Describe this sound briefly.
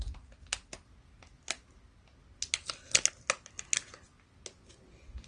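Foil wrapper of a Pokémon Lost Thunder booster pack crinkling and crackling in scattered sharp clicks as fingers pick at its stubborn top seal, trying to tear it open by hand.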